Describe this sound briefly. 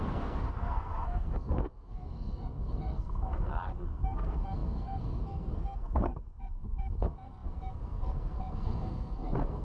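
Wind buffeting the microphone of a camera on a paraglider pilot in flight: a loud, steady rushing.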